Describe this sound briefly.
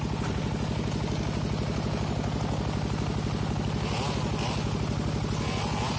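A small engine running steadily at low speed, with a fast, even putter.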